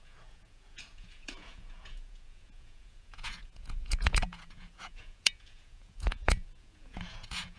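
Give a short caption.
Hands working a folded-up steel lattice jail bunk and a fitting on its frame: scraping, light clicks and a few sharp knocks.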